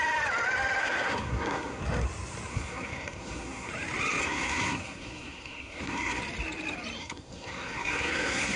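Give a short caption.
Electric motors of scale RC crawler trucks whining in stop-and-start bursts as they are driven through deep snow, the pitch rising and falling with the throttle.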